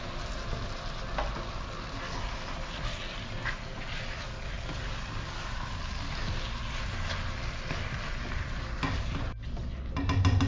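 Mutton pieces sizzling as they fry in a pot of cooked-down tomato and onion base, stirred, with a couple of light knocks of the utensil against the pot. The sizzle drops away suddenly near the end.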